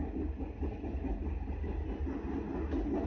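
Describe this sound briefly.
Rapid passenger train running along the track, heard from the rear of its last carriage: a steady rumble of wheels on rail, broken by a few sharp clicks.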